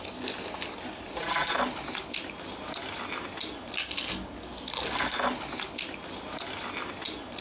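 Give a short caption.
Close-miked chewing of soft, syrup-soaked rasgulla and pantua sweets: a steady stream of wet mouth clicks and smacks.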